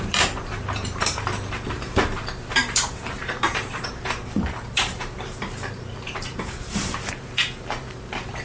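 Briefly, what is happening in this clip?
Utensils clinking and scraping against a yellow aluminium ramen pot and a small metal bowl, with chewing between the clinks.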